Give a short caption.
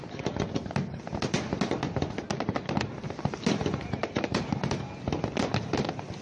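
Fireworks display.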